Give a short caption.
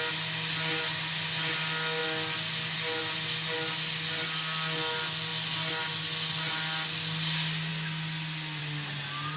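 Tormach 440 CNC mill's spindle running with a steady whine as a small end mill cuts aluminium, with a high cutting hiss.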